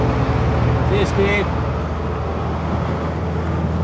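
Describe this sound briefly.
Small Chevrolet pickup truck's engine running as the truck pulls away, a steady low hum.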